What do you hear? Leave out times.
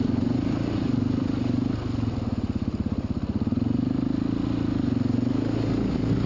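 Enduro dirt bike engine running steadily at part throttle, recorded close from the rider's own bike, with small rises and falls in revs.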